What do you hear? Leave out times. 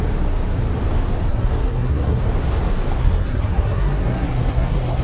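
Steady rush of wind and tyre noise from a car driving on a wet road, with heavy low rumble on the microphone.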